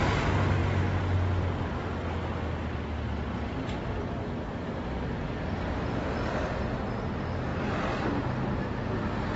Soundscapes > Urban
Splott - Ambience Busy Traffic Cars Lorries Birds - Splott Road
wales, splott, fieldrecording